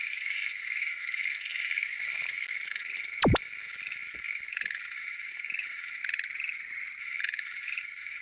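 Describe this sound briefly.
Dense frog chorus at a pond, many frogs calling at once in a steady, high-pitched mass.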